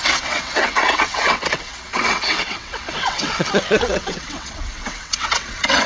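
Plastic snow shovel dragged through snow by a dog holding its handle, the blade scraping and crunching over the packed snow in an uneven run of crackles. It cuts off suddenly near the end.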